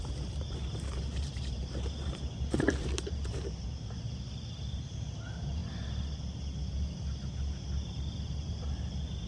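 Night insects, crickets among them, trilling steadily, with a brief rustle about two and a half seconds in.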